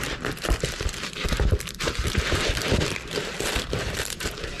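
Clear plastic protective film on a diamond painting canvas crinkling as the canvas is handled and unrolled: irregular crinkling with a few sharper crackles.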